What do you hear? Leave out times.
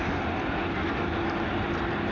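Steady jet engine noise from an airliner on the airfield, an even rumble and hiss with a faint steady hum.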